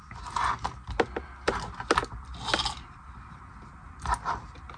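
Light clicks and small knocks of a model locomotive chassis being handled and turned on the workbench mat, several close together over a second or so, then one more later on.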